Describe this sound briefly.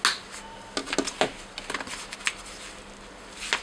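E-reader flip cases handled by hand: irregular sharp clicks, taps and light rustling as the covers are opened and closed and the cases are set down on a tabletop.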